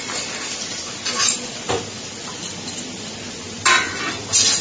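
Stainless-steel bowls clinking and knocking against each other as chopped onion and tomato are scraped from one bowl into another. There are a few separate metallic knocks, and the loudest comes just before four seconds in.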